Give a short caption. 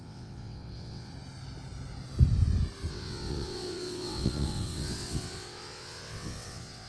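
FMS BAE Hawk 80mm electric ducted-fan RC jet flying a slow pass with flaps out.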